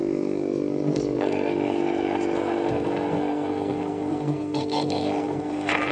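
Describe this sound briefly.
Small electric suction pump running with a steady hum, drawing honey from stingless bee honey pots through a hose.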